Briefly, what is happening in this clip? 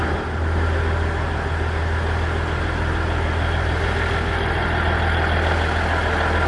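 Diesel railcar engine idling while stopped at the station, a steady low hum.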